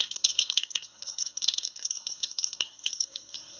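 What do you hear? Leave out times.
Whole spices (bay leaf, cinnamon stick, cloves, black cardamom) sizzling and crackling in hot oil in a kadhai as they release their flavour into the oil.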